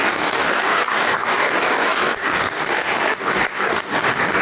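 Audience applauding, thinning out into scattered claps toward the end.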